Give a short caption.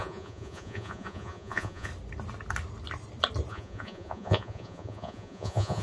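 A pug chewing and licking pieces of homemade dog-safe chicken from a hand: irregular wet smacks, licks and small crunches, close up.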